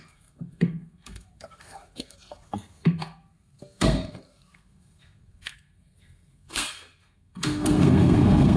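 Scattered knocks and scrapes of a jar and spoon against the steel drum of a tabletop wet grinder as masala paste is scraped in. About seven seconds in, the wet grinder is switched on and runs steadily, its stone rollers grinding the spice paste.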